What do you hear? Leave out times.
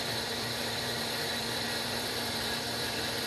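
KitchenAid K400 blender running its smoothie program, its motor holding one steady speed as it pulverizes almonds and strawberries in water.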